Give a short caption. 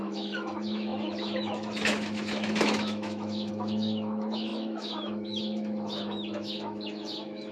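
Young chickens roosting on a perch: a steady stream of short, high chirps and peeps.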